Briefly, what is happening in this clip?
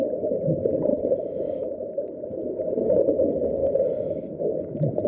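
Muffled underwater noise picked up by a camera held under water: a dull, shifting rumble and gurgle.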